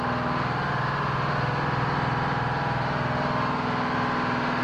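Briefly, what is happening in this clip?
Shipboard engine machinery running steadily below decks: an even, loud drone with a low pulsing beat that comes and goes.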